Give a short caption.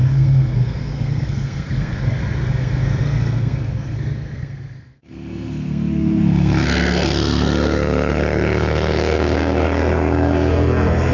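A freight train's cars rolling over the rails past a grade crossing and moving away.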